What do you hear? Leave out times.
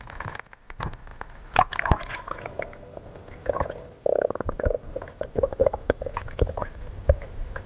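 Underwater sound picked up by a camera dipped into the sea.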